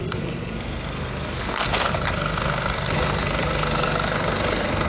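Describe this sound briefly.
Nissan Patrol Y61's 3.0-litre turbo-diesel engine running steadily.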